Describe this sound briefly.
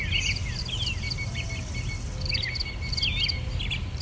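Woodland ambience: an insect chirping in a fast, even pulse, with birds giving many short sweeping calls over it and a steady low rumble underneath.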